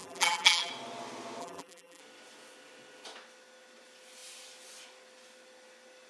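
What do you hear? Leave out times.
Hand work on a metal workbench: rubbing and scraping, ending with a bare copper-clad circuit board being scrubbed with an abrasive pad.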